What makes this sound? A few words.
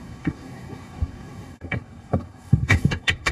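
hand tools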